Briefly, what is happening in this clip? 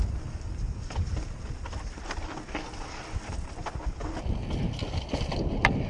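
Downhill mountain bike running fast over a dirt and rock trail, heard from a helmet camera: wind buffeting the microphone and tyres rumbling over the ground, rising and easing with the terrain, with a few sharp knocks from the bike over bumps.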